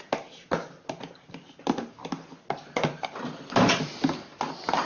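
Metal fork tapping and scraping against the bottom of a plastic tub while mashing hard-boiled egg yolk and water into a paste: irregular clicks several times a second, with a louder scrape about four seconds in.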